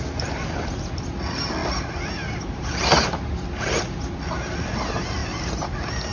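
Traxxas TRX4M micro crawler's brushed motor and gear drivetrain whining at crawling speed, the whine rising and falling with the throttle, as the tires grind over rock and gravel. There is a louder knock of the truck against rock about three seconds in and another about four seconds in.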